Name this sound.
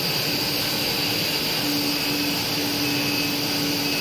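stretch film machine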